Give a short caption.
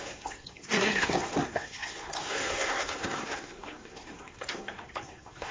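Eel-like fish thrashing in shallow water, making irregular splashes that come in clusters, with a few sharper slaps among them.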